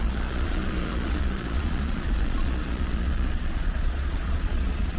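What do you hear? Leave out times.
Steady city street traffic noise, with a strong deep rumble under an even hiss.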